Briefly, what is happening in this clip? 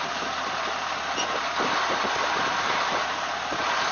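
Combine harvester engine running steadily, with faint scattered rustles of rice straw being pulled from the machine's clogged cutter area.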